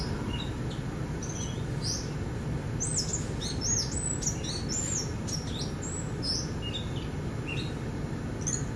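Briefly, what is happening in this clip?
Several small birds chirping, many short high calls bending up and down and scattered all through, over a steady low rumble.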